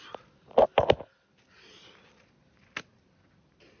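Close-up handling noise on the filming phone as it is moved and set down: rubbing, three loud sharp knocks about a second in, and a single sharp click near three seconds.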